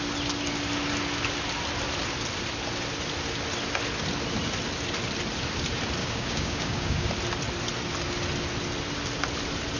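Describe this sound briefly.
Steady rain falling, a constant hiss with many small drop ticks.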